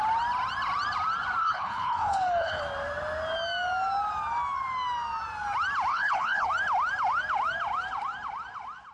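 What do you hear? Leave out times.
Emergency vehicle sirens, a fire engine's among them, sounding together.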